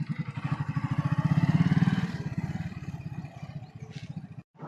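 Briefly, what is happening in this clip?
Motorcycle engine running.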